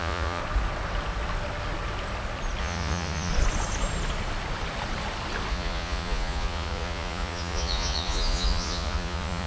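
Steady rush of a shallow river flowing over a riffle. A bird gives a quick run of short high chirps about two and a half seconds in and again about seven and a half seconds in.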